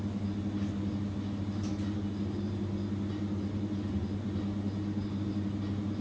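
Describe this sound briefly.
Steady low machine hum that holds the same pitch throughout, with faint voices in the background.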